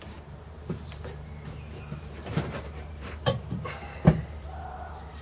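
Metal clunks and knocks as the finned cylinder head of a Wolseley WD2 engine is lifted off and put down, a few separate knocks with the sharpest about three-quarters of the way through, over a steady low hum.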